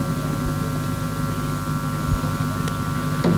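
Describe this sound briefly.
Steady droning hum made of several held tones, with scattered knocks and clicks.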